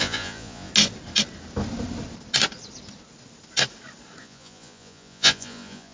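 Thin metal knitting needles clicking against each other as stitches are worked: about six sharp, irregularly spaced clicks, roughly one every second.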